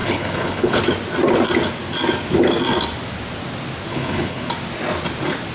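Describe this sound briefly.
A metal spoon scraping and clinking against a nonstick frying pan as it loosens the edges of a large pancake for flipping.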